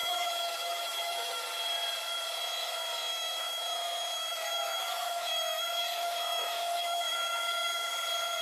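Rupes polisher running steadily with a foam pad on car paint: a steady high motor whine over a rubbing hiss, its pitch dipping slightly now and then.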